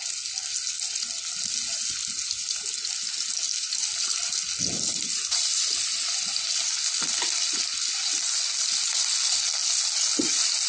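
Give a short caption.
Floured crucian carp sizzling in hot oil in a cast-iron frying pan, a steady frying hiss that slowly grows louder, with a few soft knocks.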